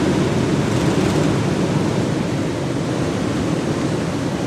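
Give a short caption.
Ocean surf breaking and washing on the shore.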